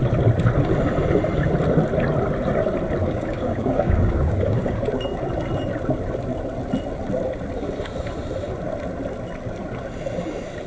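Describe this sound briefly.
Underwater ambience.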